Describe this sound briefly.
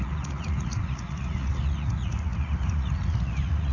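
Low, uneven rumble of wind on the microphone, with many short falling bird chirps in the background.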